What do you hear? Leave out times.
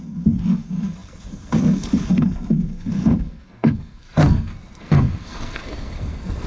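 Water splashing beside a small boat, with sharp knocks and thumps against the hull over a wavering low rumble.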